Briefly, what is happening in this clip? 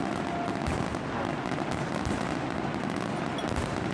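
A fireworks display going off with rapid crackling and popping.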